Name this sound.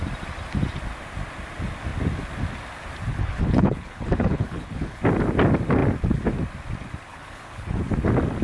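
wind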